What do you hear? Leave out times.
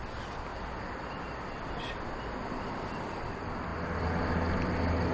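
Steady low hum with an even hiss of outdoor background noise.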